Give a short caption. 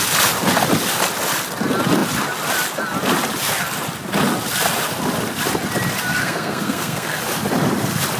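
Wind buffeting the microphone in uneven gusts over the rush of choppy water along the hull of a small 20.5-foot sailboat under sail.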